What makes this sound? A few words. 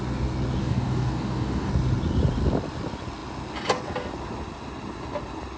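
mini excavator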